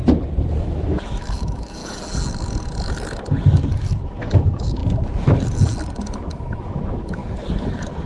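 Wind buffeting the microphone on an open fishing boat, a low rumble with several short knocks from handling the spinning reel and rod. A faint steady hum sits underneath from about a second in.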